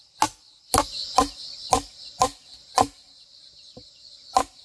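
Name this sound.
mallet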